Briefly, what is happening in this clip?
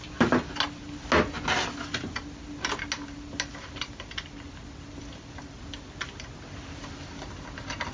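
Metal parts of a Stanley No. 71 router plane clicking and tapping as it is reassembled by hand: scattered sharp clicks.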